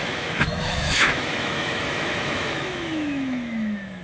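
Numatic Henry vacuum cleaner's 620-watt motor switched off with a click and spinning down: the rush of air fades and the motor's whine falls steadily in pitch near the end. There are a couple of light knocks in the first second.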